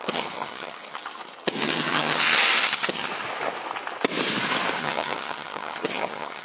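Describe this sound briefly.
Magnus 'True Legend' 12-shot consumer firework cake firing a string of aerial shells.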